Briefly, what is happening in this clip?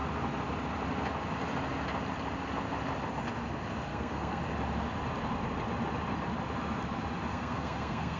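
Heavy diesel earthmoving machinery running steadily under load, a dense, loud engine noise with a thin high whine that rises and falls.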